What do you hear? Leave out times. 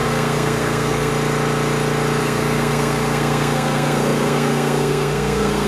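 Tanabe H-74 two-stage reciprocating marine air compressor running steadily under load, with both stage pressure gauges up, a loud continuous mechanical pounding hum.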